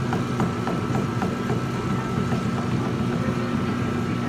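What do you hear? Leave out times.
Electrofreeze batch freezer running while discharging Italian ice, its motor and dasher turning to push the frozen batch out through the door chute. A steady hum with a thin whine above it.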